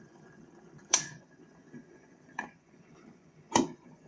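QiYi 1x3x3 fidget spinner puzzles spinning with a faint steady whir. Three sharp plastic clicks come about a second and a half apart as fingers flick the spinners to keep them going.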